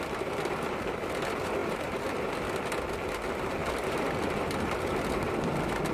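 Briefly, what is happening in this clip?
Heavy storm rain falling steadily, with a dense patter of drops striking window glass.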